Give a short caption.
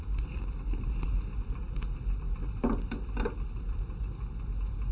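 Ghee heating in a hot non-stick frying pan, with faint crackling and pattering as it melts and starts to sizzle.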